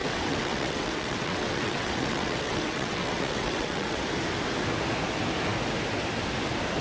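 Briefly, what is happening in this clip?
Victoria Falls on the Zambezi River.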